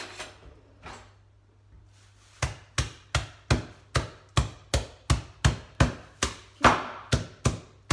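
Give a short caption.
Wooden mallet pounding garlic bulbs inside a plastic bag on a hard kitchen worktop to crush them.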